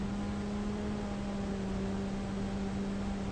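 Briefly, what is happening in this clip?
Electric motor and propeller of a Sonicmodell Mako flying wing in flight, a faint pitched drone over a steady hiss. The pitch rises slowly, holds.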